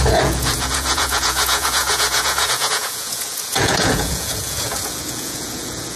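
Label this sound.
spatula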